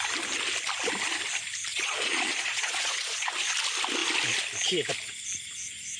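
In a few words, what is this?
water splashing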